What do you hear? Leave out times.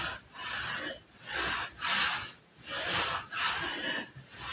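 A man breathing hard from exertion during ab-wheel rollouts.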